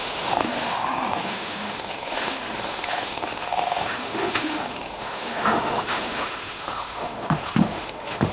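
Homemade mini grinder, a small DC motor spinning a plastic disc, running with the disc scraping against a hard surface, a rough, uneven grinding noise. A few sharp knocks come about seven to eight seconds in.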